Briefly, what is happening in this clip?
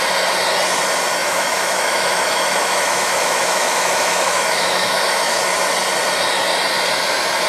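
Craft heat gun blowing steadily, with a steady motor whine, drying a wet coat of crackle medium on card.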